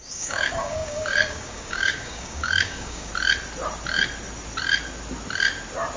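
Toco toucan giving its repeated croaking call, one short call roughly every 0.7 seconds.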